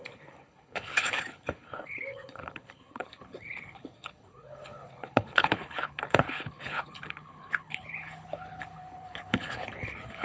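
Close-up eating sounds of fried rice eaten by hand: repeated wet smacks and clicks of chewing and lip-smacking. A few short animal calls can be heard behind them, a couple of seconds apart.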